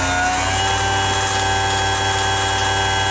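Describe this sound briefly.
MSD Mag 44 magneto ignition test bench running and firing a row of spark plugs, giving a pitched mechanical whine.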